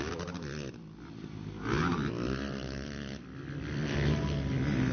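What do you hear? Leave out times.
Racing quad (ATV) engines revving hard and dropping off again and again, the pitch sweeping up and down as the riders accelerate and let off over jumps and corners.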